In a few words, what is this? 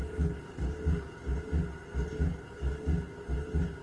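washing machine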